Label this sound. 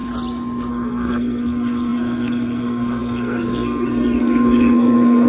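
motor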